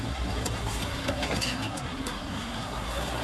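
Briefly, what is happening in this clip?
Jeep Wrangler JL on 37-inch tires crawling over large boulders: the engine runs at low revs.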